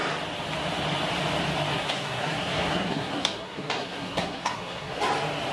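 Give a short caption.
Steady roar of a commercial kitchen's gas wok burners and extractor hood, with scattered clanks of a metal ladle and utensils against woks and pans.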